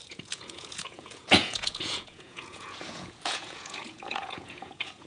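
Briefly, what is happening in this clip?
Close-miked biting, crunching and chewing of crispy breaded fried food, in irregular crackles.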